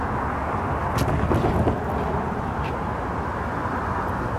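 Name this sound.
ambient noise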